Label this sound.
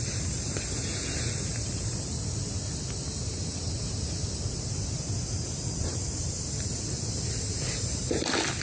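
leaf litter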